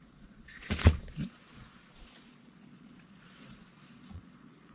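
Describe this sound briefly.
Knocks and a thump from a caught redfin being unhooked and handled in a kayak.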